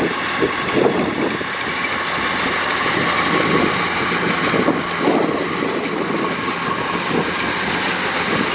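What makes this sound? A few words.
combine harvester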